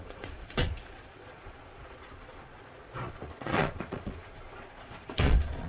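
A few scattered knocks and clunks, the loudest about five seconds in.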